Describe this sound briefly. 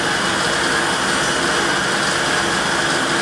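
Table saw running while a test shoulder cut is made on a wooden stool stretcher with a crosscut sled.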